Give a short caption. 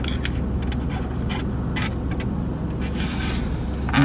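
Plastic fork scraping and clicking against mussel shells, with a styrofoam takeout container creaking, as mussels are picked out.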